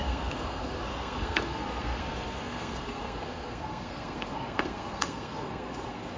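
A subway fare-gate card reader gives one short high beep as a transit card is tapped on it, then a few sharp clicks from the card against the reader. A steady station hum runs underneath.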